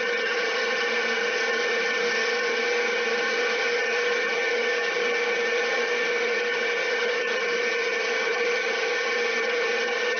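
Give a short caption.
Wood lathe running steadily at its lowest speed for buffing.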